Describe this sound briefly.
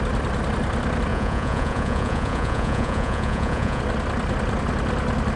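Heavy diesel truck engine idling steadily.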